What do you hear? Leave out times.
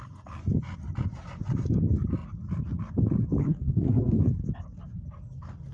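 American bully puppies panting, in uneven breathy bursts.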